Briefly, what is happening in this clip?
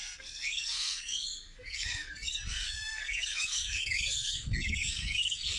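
Rainbow lorikeets screeching and chattering, many shrill calls overlapping with hardly a break.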